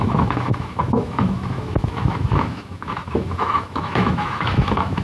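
A cardboard juice carton being opened by hand, its flap pulled open and a plastic-wrapped bottle handled inside: a faint scatter of irregular taps, scrapes and rustles.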